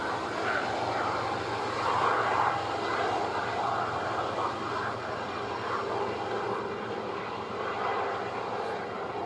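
Distant drone of diesel locomotive engines, steady and slowly fading.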